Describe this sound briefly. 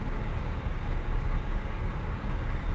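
Heavy diesel engines running: a steady, even low rumble with no change in pitch, heard from inside a vehicle cab while an excavator works close by.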